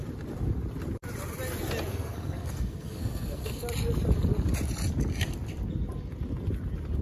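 Wind buffeting the microphone, a loud, uneven low rumble, with faint voices in the background.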